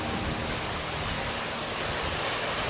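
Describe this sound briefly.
Atlantic surf washing in over the rocky shoreline, a steady rushing hiss, with gusts of wind buffeting the microphone.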